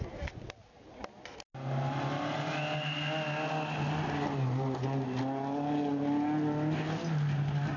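Rally car engine running loud at high revs, starting abruptly about one and a half seconds in; its note holds steady but steps down and back up a few times.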